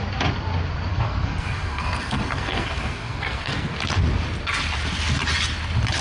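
Roller hockey play: sticks, puck and skate wheels clacking and rolling on the rink, a scatter of sharp clicks and knocks over a steady low rumble, with a louder thump about four seconds in.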